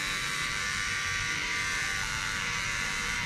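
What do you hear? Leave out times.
Electric pet hair clipper running with a steady buzz.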